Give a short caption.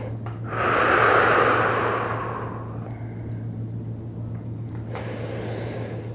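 A man breathing audibly in a slow, deliberate archery breath cycle.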